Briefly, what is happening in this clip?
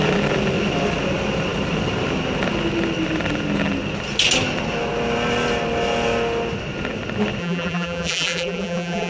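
BMW E46 M3 race car's engine running hard at high revs on a flying lap, heard from inside.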